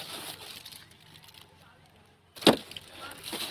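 Woven plastic sack rustling and crinkling as a caught fish is put into it, with one sharp crack nearly three seconds in.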